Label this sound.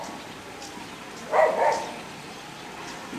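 dog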